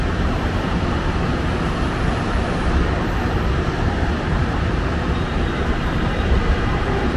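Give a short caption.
Steady road-traffic rumble of cars, trucks and motorbikes heard from high above a city ring road and the street beneath it.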